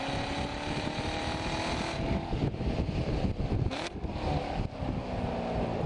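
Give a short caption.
Chevrolet Corvette C7 Grand Sport's 6.2-litre LT1 V8 heard from inside the cabin under hard acceleration on track. The engine note climbs, dips and climbs again, with a few short breaks where it drops out.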